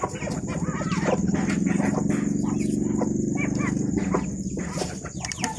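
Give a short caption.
Village chickens clucking while pecking at scattered feed, with many short calls and clicks.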